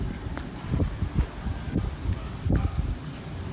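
Footsteps of a person walking outdoors: a few soft, low thuds at irregular intervals, with a brief spoken "oh".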